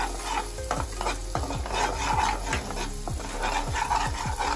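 A perforated steel spoon stirring and scraping thick masala paste around a nonstick kadhai, with repeated strokes about twice a second over a steady sizzle. The paste is frying in oil and is cooked to the stage where the oil separates from it.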